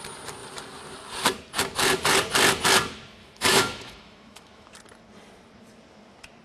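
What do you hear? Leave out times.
Cordless driver with a nut-driver bit tightening a worm-screw band clamp on a hose.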